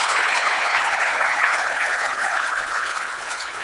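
Audience applauding, the clapping loudest at first and slowly dying down.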